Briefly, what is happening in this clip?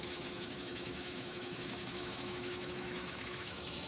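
Steady hiss of steam escaping from a pressure cooker still at pressure.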